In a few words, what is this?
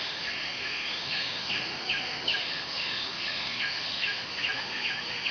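insects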